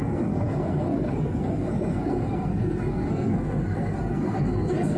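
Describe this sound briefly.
Steady cabin drone of a jet airliner in cruise, heard from a window seat beside the wing: engine and airflow noise, a deep even rumble with little high-pitched content.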